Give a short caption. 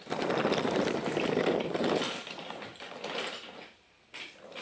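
Wooden toy train cars rolling past on wooden track close by.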